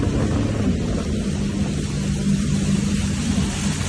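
Small motor craft's engine running steadily at speed, over the constant rush of water and wind.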